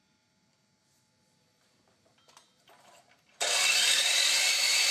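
Sliding compound miter saw switched on about three and a half seconds in, after a few light handling knocks, running loud as its blade is lowered into a wooden bar rail molding for a 45-degree miter cut.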